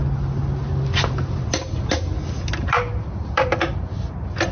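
Metal clinks and clacks of a socket and torque wrench being fitted onto a wheel's lug nuts: half a dozen separate sharp knocks, the loudest about three seconds in.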